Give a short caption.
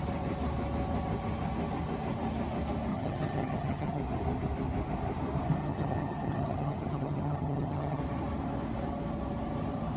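Kawasaki C151 MRT train heard from inside the car as it pulls away and runs at speed.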